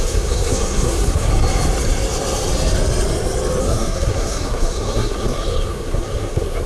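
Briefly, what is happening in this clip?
Twin 64 mm electric ducted fans of an Arrows F-15 RC jet whining in flight, the pitch rising and falling as it makes two passes, over low wind rumble on the microphone.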